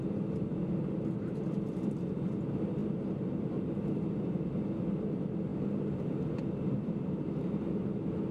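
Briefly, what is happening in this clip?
Airbus A320 jet engines heard from inside the cabin over the wing, running at low taxi power: a steady rumble and hum.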